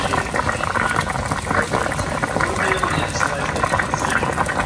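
A big stainless steel stockpot of chicken foot soup boiling: a steady, dense bubbling and popping of the broth.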